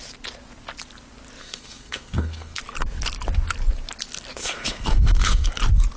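Close-miked eating of fried chicken: wet chewing with crisp crackles and clicks, as meat is bitten and torn apart by plastic-gloved hands. Heavy low thuds come about four and a half to five and a half seconds in and are the loudest part.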